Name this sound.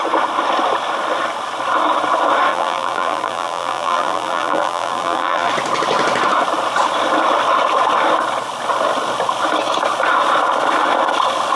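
river water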